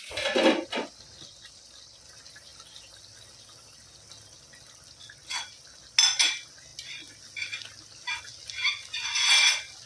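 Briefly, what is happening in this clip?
Mackerel tuna pieces simmering in soy sauce in a pan, giving a steady sizzling hiss.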